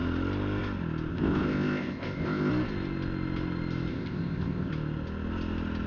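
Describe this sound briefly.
Suzuki RMX450's single-cylinder four-stroke engine heard from on the bike while riding a trail, its revs rising and falling repeatedly with throttle and gear changes. Gravel and stones clatter under the tyres.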